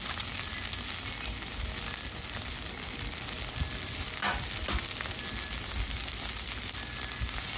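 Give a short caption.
Fried rice sizzling on a steel Blackstone flat-top griddle, with a few sharp taps as eggs are cracked.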